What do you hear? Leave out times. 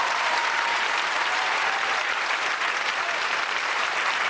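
Theatre audience applauding steadily.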